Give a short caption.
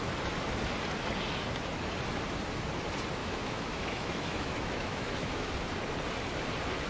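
Tsunami floodwater rushing through a town, a dense, steady roar of churning water with no distinct knocks.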